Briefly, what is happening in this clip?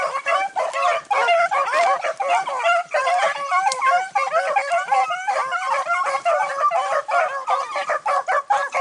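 A pack of beagles baying together in full cry as they run a rabbit's trail.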